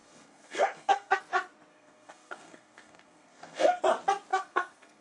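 A man laughing in two bouts, each a rising first burst that breaks into four or five quick, evenly spaced pulses.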